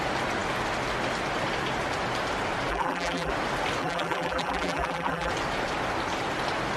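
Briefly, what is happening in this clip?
Heavy rain falling steadily onto a flooded concrete floor, a dense even hiss of drops splashing into the standing water, with scattered sharper single drop hits.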